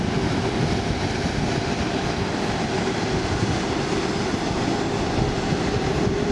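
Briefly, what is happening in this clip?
Airbus A330-200's twin turbofan engines running at low taxi power as the jet rolls past on the ground: a steady, loud jet noise with a constant low hum underneath.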